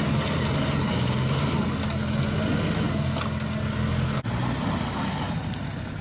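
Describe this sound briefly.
Off-road 4x4 engines revving up and down repeatedly as a Mitsubishi Pajero on big mud tyres churns through deep mud.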